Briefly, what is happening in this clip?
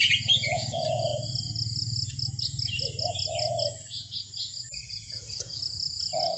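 Crickets trilling steadily in the background.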